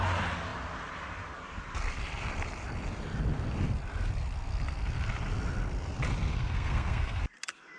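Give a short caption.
Riding noise from a point-of-view mountain bike camera.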